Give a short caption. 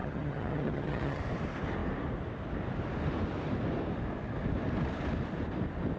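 Wind buffeting the camcorder microphone in a steady low rumble, with cars driving past on the road.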